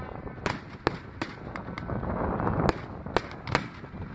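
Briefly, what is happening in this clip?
Aerial fireworks display: a rapid, irregular series of shell bursts and bangs, with wind buffeting the phone's microphone.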